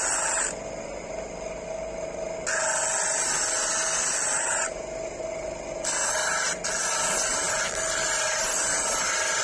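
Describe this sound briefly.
Electric bench grinder with stacked abrasive wheels starting and running with a steady hum, while a handle blank is pressed against a wheel to shape it: a loud grinding hiss in long passes.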